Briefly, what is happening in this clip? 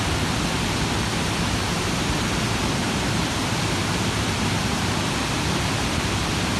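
Steady rushing hiss of water cascading down the terraced concrete steps of a large stepped fountain into its pool.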